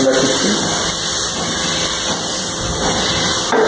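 Butter melting and sizzling in an aluminium kadai on a gas burner, a steady hiss as it heats for frying onions.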